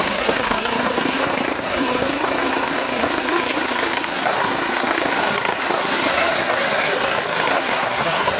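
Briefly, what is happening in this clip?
Helicopter rotor and turbine running steadily as it flies low and sets down.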